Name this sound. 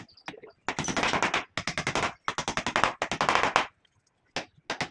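hammer drill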